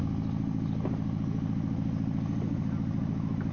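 A vehicle engine idling with a steady low hum that does not rise or fall.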